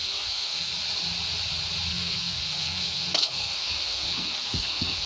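Steady hiss of grated carrots cooking in a hot kadhai, with a single clink of a steel spatula against the pan nearly three and a half seconds in as stirring begins.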